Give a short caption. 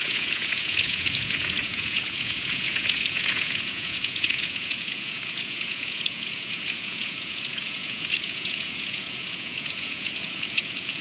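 Freezing rain pattering steadily on a snow-covered eagle nest: a dense hiss made of many fine ticks.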